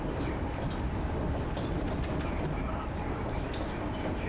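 Chuo Line electric train running along the track, heard from inside a carriage: a loud, steady rumble of wheels on rail with wind noise from an open window, and faint clicks now and then.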